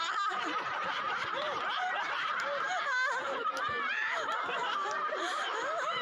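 Audience laughing, many voices overlapping in a continuous wave of laughter. It breaks off abruptly just before the end.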